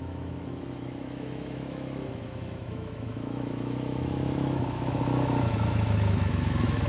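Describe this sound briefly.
Suzuki DRZ400 single-cylinder four-stroke dirt bike engine riding along a dirt trail, growing louder as it approaches and passes.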